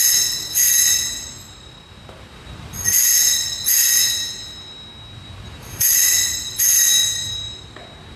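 Small altar bell rung at the elevation of the host after the consecration, in three pairs of strokes. Each stroke is a high, bright ring that dies away over about a second.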